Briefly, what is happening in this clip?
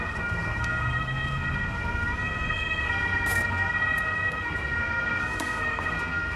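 Ambulance siren sounding steadily throughout, over a low rumble.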